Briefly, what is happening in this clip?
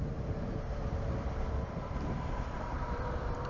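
Sport motorcycle cruising at road speed: loud wind rush over the microphone, with a faint, steady engine note underneath.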